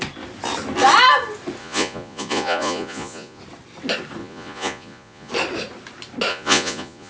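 A young woman's voice in short bursts, one loud pitched cry or exclamation about a second in, amid scattered knocks, clicks and rustling from movement around a gaming chair.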